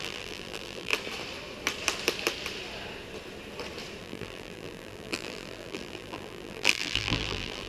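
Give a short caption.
Inline roller hockey play on a plastic sport-court floor: the steady rolling of inline skate wheels, broken by sharp clacks of hockey sticks.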